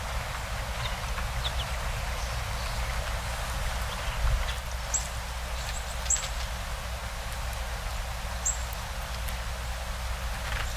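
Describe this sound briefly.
Northern cardinals giving short, sharp, high chip calls.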